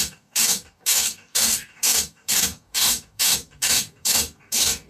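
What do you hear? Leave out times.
Hand-tool work on a bicycle crankset: scattered knocks and clanks of metal tools.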